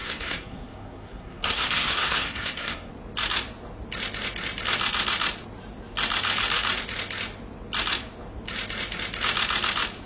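Press camera shutters clicking in rapid bursts, about six bursts of roughly a second each with short pauses between.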